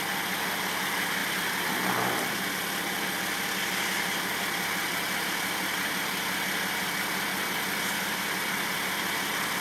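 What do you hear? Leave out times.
Heavy vehicle engines idling in a steady drone.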